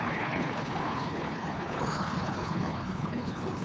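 Steady low engine hum over an even outdoor background noise.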